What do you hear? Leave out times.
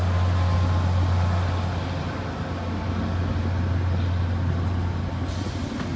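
MBTA commuter rail coaches rolling past close by, wheels running over the rail joints under a steady low drone.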